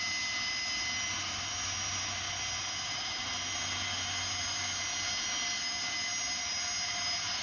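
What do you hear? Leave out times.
Gulfstream G450 business jet's two Rolls-Royce Tay turbofans running at low taxi power as the jet rolls on the runway. The sound is a steady jet rush with several thin, high whistling tones over it, and no spool-up.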